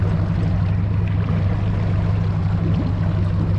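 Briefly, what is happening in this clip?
Outboard motor of a small fishing boat running at a steady low hum, with water and wind noise washing over it.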